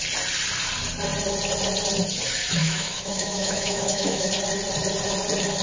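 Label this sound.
water tap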